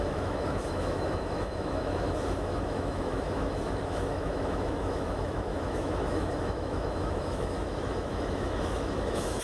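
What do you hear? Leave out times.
Railway locomotive running close by at a station, a steady rumble with a low engine hum.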